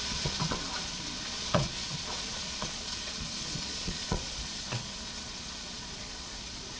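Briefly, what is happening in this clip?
Leeks and garlic frying in a pot: a steady sizzle, with a few scattered knocks and clicks in the first two-thirds.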